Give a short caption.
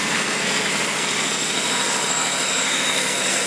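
Lister HR6 six-cylinder diesel engine running steadily at a constant speed, its note unchanging.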